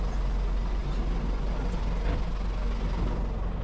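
Large farm diesel engine running steadily with a heavy, low, even sound and no change in speed.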